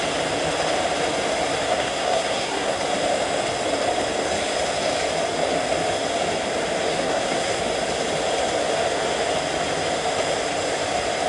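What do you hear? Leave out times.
Several OO gauge model trains running at once on a layout: a steady whir of electric motors with wheels rumbling along the rails.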